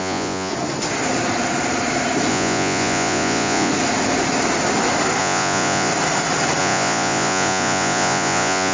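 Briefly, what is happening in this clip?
Richpeace six-head automatic bridge-type sewing machine running, its heads stitching together with a steady mechanical whir and a high whine.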